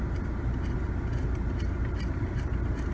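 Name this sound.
steering wheel button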